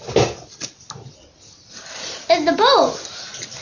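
A child's brief, high-pitched voiced exclamation with a gliding pitch, heard about two and a half seconds in. It follows a single knock about half a second in and a few faint handling clicks.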